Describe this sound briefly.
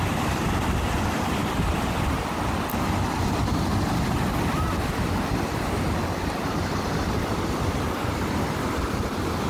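Steady wind rumbling on the microphone over the wash of ocean surf.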